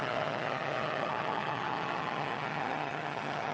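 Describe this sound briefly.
Busan Metro Line 2 subway train pulling into an underground station: a rush of wheels on rail with a motor whine in several tones that falls slowly in pitch as the train brakes.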